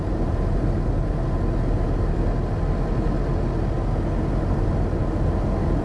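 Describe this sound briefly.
Car interior noise while driving: a steady low rumble of engine and road noise, heard from down in the footwell.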